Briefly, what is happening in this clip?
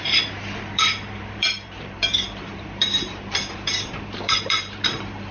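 Knife and fork clinking against a ceramic dinner plate while food is cut, in about twenty sharp, irregular clinks.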